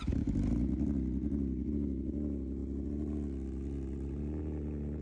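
BMW S1000RR inline-four with an Akrapovič slip-on exhaust cold-starting: it catches at once, runs up briefly, then settles into a steady idle.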